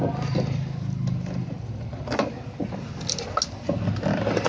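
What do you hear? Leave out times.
Plastic clicks and knocks from a toy rocking horse's wheel lock being released and its plastic parts handled.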